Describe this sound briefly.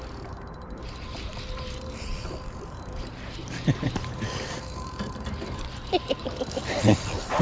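Spinning reel being cranked on a retrieve, its gears whirring and ticking, over steady low wind and water noise.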